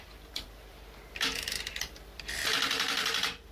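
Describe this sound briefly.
A 1960s Strowger selector stepping as a number is dialled.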